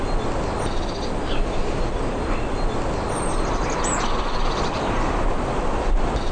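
Crows cawing several times over a loud, steady noisy background.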